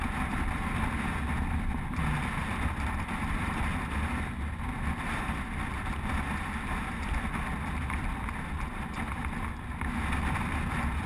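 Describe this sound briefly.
Steady wind rush and road noise picked up by a GoPro riding on a moving road bicycle at speed in a group.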